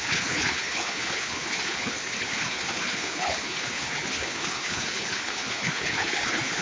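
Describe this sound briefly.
River water rushing and churning through a barrage's sluice gates and down its concrete spillway, a steady white-water rush.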